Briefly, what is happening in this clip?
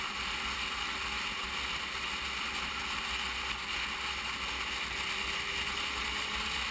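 Motorcycle riding along a road, heard from a camera mounted on the bike: a steady engine note under heavy wind rumble on the microphone.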